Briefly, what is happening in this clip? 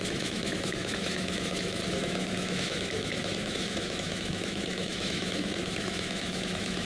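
Fingertips rubbing and scratching through hair and scalp during a head massage: a continuous fine crackling rustle over a low steady hum.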